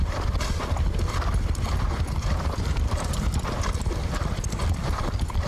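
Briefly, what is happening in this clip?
Andalusian horse's hooves galloping: many quick hoofbeats over a steady low rumble.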